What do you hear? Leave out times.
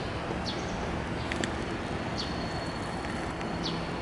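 Steady outdoor street background noise, a constant hiss-like hum, with a few brief high bird chirps scattered through it.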